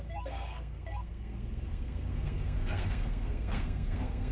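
Excavator's diesel engine running, heard from inside the operator's cab: a steady low drone that gets louder about two seconds in as the machine works. Two sharp knocks sound over it near the end.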